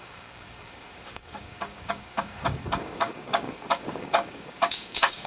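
Rhythmic metallic clinks, about three a second, each with a short ringing note, starting about one and a half seconds in and getting louder toward the end.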